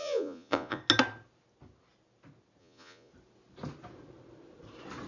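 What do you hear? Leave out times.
Knife and utensils knocking and scraping on a plastic cutting board and plate while tomatoes are cut and hollowed out, a run of sharp knocks and clicks.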